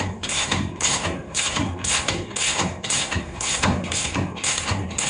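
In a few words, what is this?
ratchet wrench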